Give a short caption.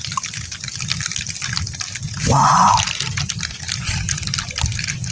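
Hand working in a muddy, water-filled hole: small wet squelches, drips and clicks of mud and water.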